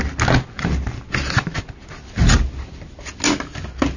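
A replacement smartphone battery being slid out of its plastic cover: several short crinkles and scrapes of plastic, about a second apart.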